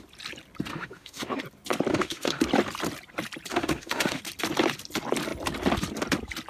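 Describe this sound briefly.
Leonberger puppy pawing and splashing in shallow water in a plastic kiddie pool, in irregular bursts of splashes with brief pauses.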